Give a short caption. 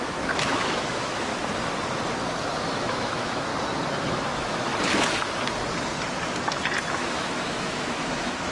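Mountain river rushing steadily over a boulder rapid, with a few short knocks of footsteps on the stones.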